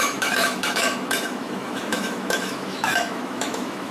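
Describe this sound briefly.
Metal food tin being tapped and knocked against the rim of a plastic blender jar to shake its contents out: runs of quick taps with a ringing metallic note, broken by short pauses.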